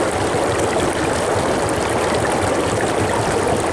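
Steady rush of running water from a stream or spring.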